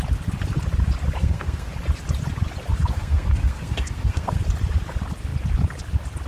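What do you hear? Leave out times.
Rain falling, with scattered drops ticking, over a dense low rumble that rises and falls all through.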